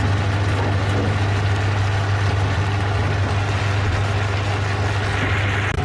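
Steady low hum from the electric stove under a pan of shrimp and vegetables simmering in sauce, with a short hiss of stirring about five and a half seconds in.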